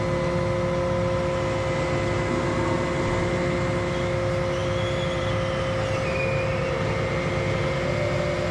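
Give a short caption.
Crane truck's engine running steadily while the boom and grapple saw are worked, with a steady high whine over a low rumble.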